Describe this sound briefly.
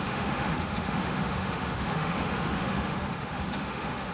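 Steady rain falling on a car's windshield and roof, heard from inside the car, over a low steady rumble.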